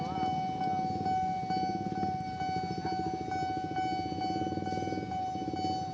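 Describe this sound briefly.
Railway level-crossing warning bell ringing continuously, a high steady ringing tone that pulses evenly, over the low rumble of road traffic and motorbikes.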